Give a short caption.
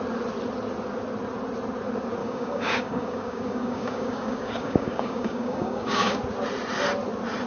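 Open colonies of Caucasian honeybees humming steadily, a low even buzz.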